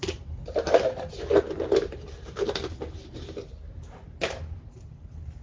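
Measuring cups clattering and scraping while washing soda is scooped and measured out: a flurry of rattling knocks for a few seconds, then a single sharp click.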